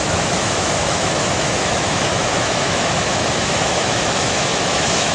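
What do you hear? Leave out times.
Breaking ocean surf, a steady wash of noise with no let-up.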